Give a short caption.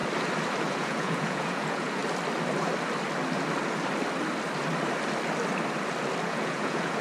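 Shallow, stony stream flowing and rippling over rocks close to the microphone, a steady rushing of water.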